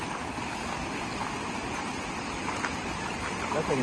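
Fast-flowing monsoon river rushing steadily over its stony bed, a constant even wash of water.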